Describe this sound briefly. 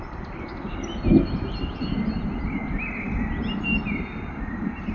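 Distant thunder rumbling low, swelling and fading.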